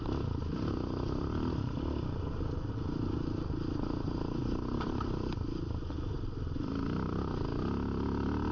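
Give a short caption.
Yamaha Raptor sport ATV's single-cylinder four-stroke engine running under way, its revs rising and falling with the throttle, over a rough rattling noise.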